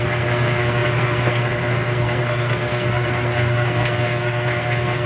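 Steady electrical hum with a constant hiss, unchanging throughout, with no distinct knocks or other events.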